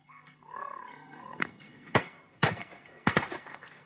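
A short wavering, whine-like call, then a run of five sharp shotgun cracks about half a second apart, the shots of guns firing at driven pheasants.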